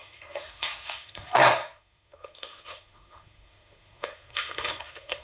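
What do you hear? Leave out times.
Stiff silver metallic wrapping sheet crinkling and crackling as it is handled and pressed around a container.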